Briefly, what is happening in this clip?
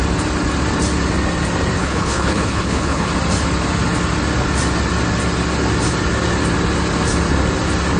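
A road vehicle's engine running steadily at an even pitch, with a continuous low rumble.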